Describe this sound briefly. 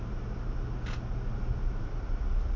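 Car cabin driving noise picked up by a dash camera's built-in microphone: steady engine and tyre rumble on a packed-snow road, growing louder as the car picks up speed.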